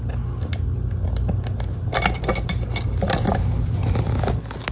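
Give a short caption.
Small metal clicks and clinks as a ceiling fan's blade bracket and its screws are handled and lined up against a fan blade, scattered irregularly with a couple of busier clusters, over a steady low hum.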